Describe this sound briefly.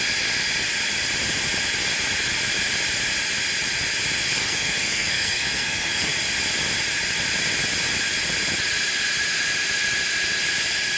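F-16 fighter jet's engine running on the ground: a loud, steady jet hiss with a high whine on top.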